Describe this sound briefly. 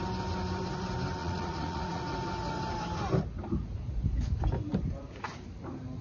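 Cordless drill running steadily at speed as it bores a tiny pilot hole for a spoiler screw.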